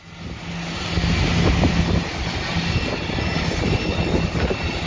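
Airbus A321 being pushed back by a tug: a steady, uneven low rumble of jet-airliner and ground noise with a low hum and a faint high whine, fading in over the first second.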